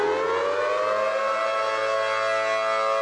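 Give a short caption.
Civil defense siren sounding.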